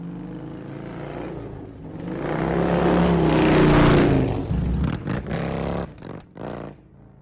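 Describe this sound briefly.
2004 Harley-Davidson Softail Deluxe's V-twin running through chrome Freedom Sharktail mufflers on True Dual headers, revving as the bike rides.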